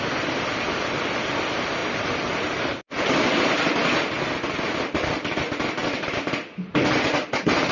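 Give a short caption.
A long string of firecrackers going off in a rapid, continuous crackle of bangs.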